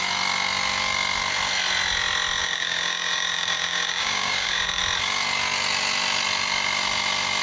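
Cordless rechargeable mini air compressor (tire inflator) running after being switched on with its power button: a steady motor-and-pump whine with slight shifts in pitch now and then. It cuts off abruptly shortly before the end when switched off.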